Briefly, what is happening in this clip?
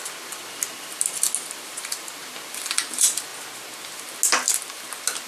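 Small scattered clicks and scrapes of thin aluminium Coke-can shims being pushed and twisted into a padlock's shackle.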